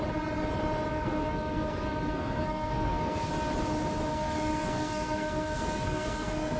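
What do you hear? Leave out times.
Diesel locomotive's horn sounding one long, unbroken, steady blast over the rumble and clatter of the moving train, heard from inside a carriage it is hauling.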